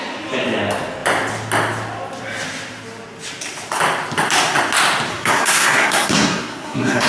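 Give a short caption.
Table tennis ball clicking off bats and table in quick, irregular rallies, over people talking in a hall.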